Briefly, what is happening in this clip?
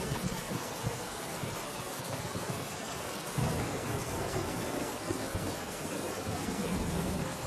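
Steady rain with rolls of thunder.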